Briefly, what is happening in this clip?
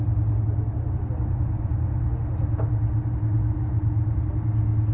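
Fishing boat's engine running steadily, a continuous low hum, with a few faint clicks from tackle on deck.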